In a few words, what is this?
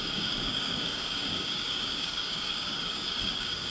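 thunder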